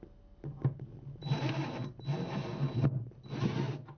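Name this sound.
drill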